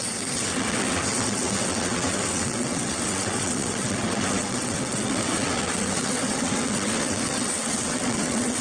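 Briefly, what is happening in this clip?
Freight wagons carrying containers and tank containers rolling past on the track: a steady, loud rumble of steel wheels on rail, with repeated clacking as the wheelsets pass over the rail.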